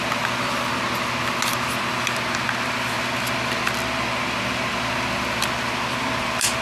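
Small plastic toy parts being handled and pressed together: a few faint clicks and taps over a steady low background hum, then one sharp click near the end as a piece pops into place.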